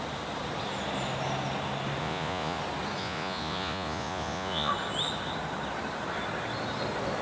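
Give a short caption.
Lakeside ambience fading in: birds calling now and then, short scattered calls over a low steady hum and a wash of background noise.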